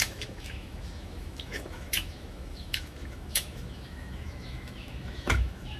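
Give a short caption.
Balut (fertilised duck egg) shell being cracked and picked off by hand: scattered small sharp clicks and crackles at an uneven pace.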